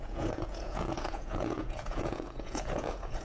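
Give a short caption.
Close-miked crunchy biting and chewing of lumps of pressed green powder, a dense, continuous run of crunches.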